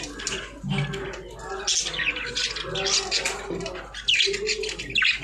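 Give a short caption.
Budgerigars chattering and warbling without a break, mixed with sharp squawks.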